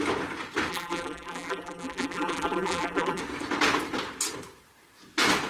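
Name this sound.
bucket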